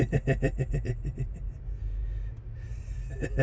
Speech > Solo speech
male evil giggle male collection
A short pack of giggles taken from inside a wardrobe for better insulation. Recorded with Zoom H2.